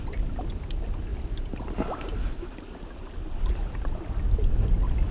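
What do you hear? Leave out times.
Wind buffeting the microphone as a low, uneven rumble, with small waves lapping and splashing against the bank.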